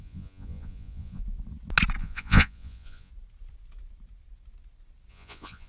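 Low steady rumble with two sharp knocks about half a second apart, a little over one and a half seconds in, and a few faint clicks near the end.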